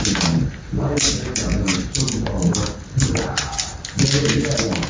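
Pokémon trading cards being handled and set down on a tabletop: an irregular run of sharp clicks and light snaps, the sharpest about a second in.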